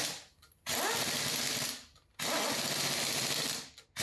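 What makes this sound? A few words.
impact wrench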